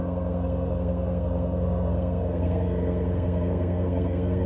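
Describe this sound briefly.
2019 Jaguar XE SV Project 8's 5.0-litre supercharged V8 cold-starting through its quad exhaust. It catches with a quick rev flare and settles into a high cold-start idle.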